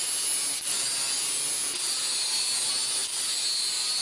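Angle grinder's abrasive disc grinding a hardened steel billhook blade, a steady high grinding hiss. It breaks off briefly just after the start as the blade is lifted, then runs on and stops suddenly near the end.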